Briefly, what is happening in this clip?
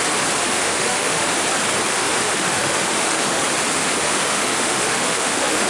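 White-water river rapids rushing, a loud, steady wash of moving water.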